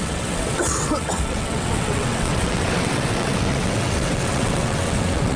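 Niagara Falls at close range: a loud, steady rush of falling water and spray, with a brief sound about a second in.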